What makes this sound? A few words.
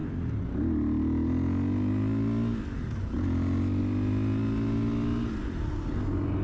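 dirt bike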